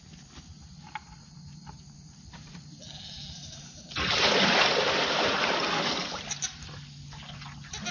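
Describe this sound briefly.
Water poured from a plastic bucket into a galvanized steel stock tank, splashing into the tank.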